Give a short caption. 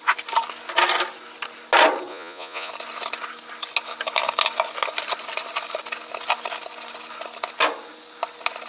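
Hands fitting a rubber coupling and metal worm-gear hose clamps onto a furnace vent pipe and tightening the clamps with a screwdriver: scattered clicks, scrapes and rustling at irregular intervals.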